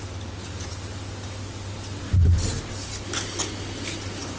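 Thin laser-cut basswood puzzle pieces being handled and slid together: a few faint wooden clicks, with one dull thump about two and a half seconds in.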